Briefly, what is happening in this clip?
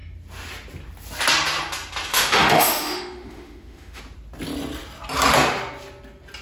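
Heavy old air-cooled engine being shoved and dragged across a steel workbench top: several separate scraping, sliding bursts with metal clunks.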